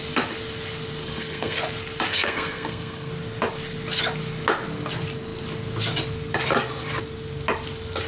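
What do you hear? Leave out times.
Wooden spatula stirring chopped tomatoes and ground spice masala in a nonstick pan, with a steady sizzle of frying and irregular scrapes and taps of the spatula against the pan.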